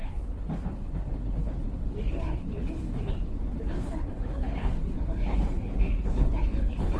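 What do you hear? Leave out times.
Running sound of a Meitetsu 4000 series electric multiple unit under way.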